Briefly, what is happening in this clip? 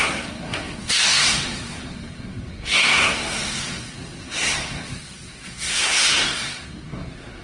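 Sound installation giving out gusts of hissing, breath-like noise.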